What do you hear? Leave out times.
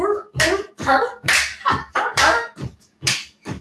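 Seal jumping jacks.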